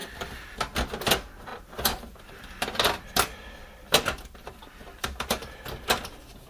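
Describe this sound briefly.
Metal side panel of a Dell desktop tower being worked back onto the chassis: irregular clicks and clacks as its edge tabs are fitted into the case's slots.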